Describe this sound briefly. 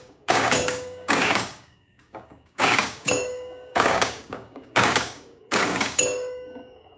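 1976 Bally Flip Flop electromechanical pinball machine in play: rapid clacking of its flippers, bumpers, relays and score reels, mixed with chime bells ringing at several pitches. The action comes in clusters with a few short lulls.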